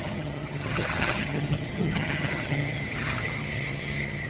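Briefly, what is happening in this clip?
Muddy lake water sloshing and splashing in short bursts as a cast net is hauled in by hand through the shallows, over a faint steady hum.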